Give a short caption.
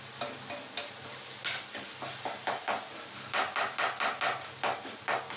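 Steel spoon scraping and knocking against a steel kadhai in quick clusters as garlic paste is stir-fried in oil, with a low sizzle beneath. The garlic is being fried until it reddens and loses its bitterness.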